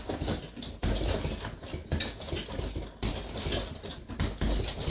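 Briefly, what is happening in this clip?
Bare-knuckle punches hitting a hanging heavy bag in irregular combinations, with a few heavy blows and lighter ones between. The bag's chain is loose at the top, so it jingles after the hits.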